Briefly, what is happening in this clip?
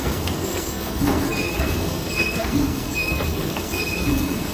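Sugar cube forming machine running through its cycle: a steady mechanical rumble with regular clunks, sharp clicks and short high squeaks as rows of cubes are pushed out onto the mesh conveyor.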